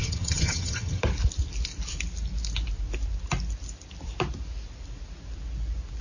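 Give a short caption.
Wooden spoon stirring thick porridge in a stainless steel pot.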